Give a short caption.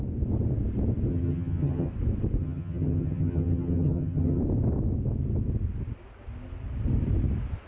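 Wind buffeting the microphone in gusts, a heavy rumble that drops out briefly several times, over the hiss of choppy sea and surf.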